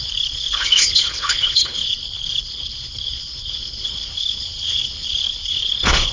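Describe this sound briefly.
Small motor of a miniature model tractor running in stretches that cut off abruptly. Between them are quieter gaps with a few sharp clicks and a short, steady low hum.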